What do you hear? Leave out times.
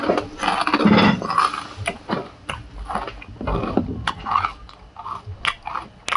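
A person chewing a mouthful of dry Sour Patch Kids cereal.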